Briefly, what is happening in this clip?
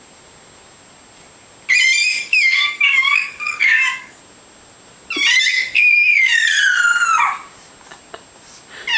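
Five-month-old baby squealing in high-pitched bursts.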